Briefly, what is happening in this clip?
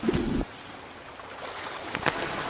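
Wind and waves washing on a shore, an even rushing that swells and fades in several surges, broken by two brief sharp sounds.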